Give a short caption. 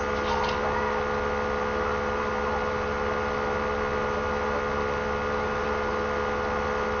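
Steady electrical hum and buzz, several constant tones over a low hiss, with a few faint clicks.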